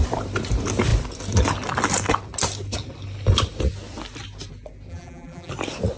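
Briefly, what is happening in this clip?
Dogue de Bordeaux chewing close up.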